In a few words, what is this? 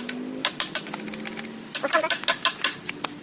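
electric planer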